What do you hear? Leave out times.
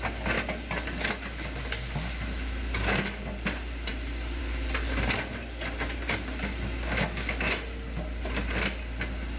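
Hitachi Zaxis 110MF excavator working, its diesel engine running as a steady low rumble under dense, irregular clatter and knocks as the arm and bucket dig in the ditch.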